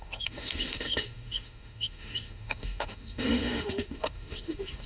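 Newly hatched chicks peeping: many short, high chirps. About four seconds in there is a sharp tap, a chick pecking at the camera.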